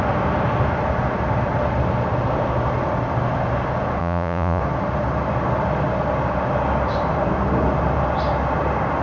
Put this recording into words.
ho appoggiato il registratore digitale sul davanzale della finestra e ho premuto rec, semplicemente :)